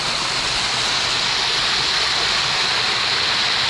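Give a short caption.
Water spilling down a small stepped stone cascade into a shallow pool, a steady rushing splash.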